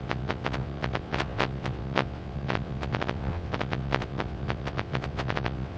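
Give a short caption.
Skyranger microlight's engine and propeller in cruise, a steady low drone heard from inside the cockpit. A rapid, irregular crackle of clicks runs over it throughout.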